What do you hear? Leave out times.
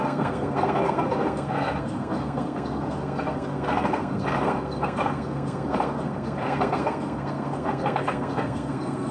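Cabin sound of a JR KiHa 100 diesel railcar under way: the diesel engine runs steadily under the rumble of the wheels on the rails.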